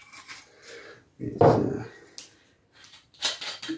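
A glass bottle and glassware being handled on a table: one sharp knock about one and a half seconds in, with faint clinks and scrapes around it, the bottle of gin being picked up to pour.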